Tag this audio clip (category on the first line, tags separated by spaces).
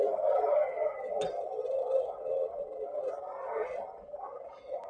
Soundscapes > Other
alien feedback ambient